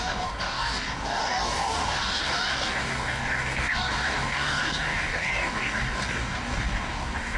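A flock of mallard ducks quacking over and over in short, overlapping calls, with Canada geese honking among them.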